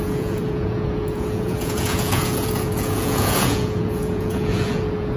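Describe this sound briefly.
Packing tape on a cardboard box being scored and slit with a key.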